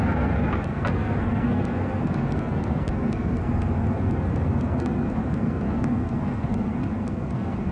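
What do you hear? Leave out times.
Traffic noise heard from inside a moving car.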